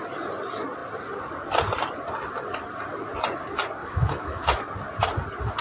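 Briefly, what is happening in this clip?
Coloured dot pieces being set down on a whiteboard: about eight sharp clicks.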